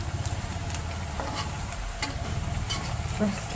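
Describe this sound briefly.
Hot oil sizzling steadily as pieces of soy food fry in a steel wok on a gas stove, with short clicks of a metal spatula against the pan now and then.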